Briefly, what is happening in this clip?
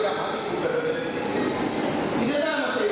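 Speech only: a man giving a talk into a lectern microphone.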